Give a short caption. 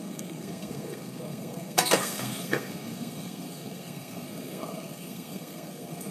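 Sauce sizzling steadily in a sauté pan on a tableside burner during crêpes Suzette service.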